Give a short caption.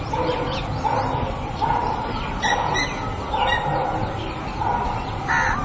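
Outdoor birdsong.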